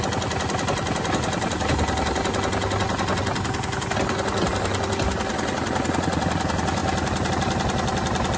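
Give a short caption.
Automatic CNC belt-sewing machine with a Dürkopp Adler heavy-duty sewing head running at speed, stitching a work belt: a rapid, steady mechanical clatter with a steady whine underneath. It starts abruptly at the outset and runs on without a break.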